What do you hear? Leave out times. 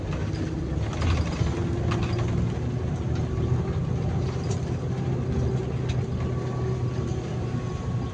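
Bus engine running under way with steady road noise inside the driver's cab.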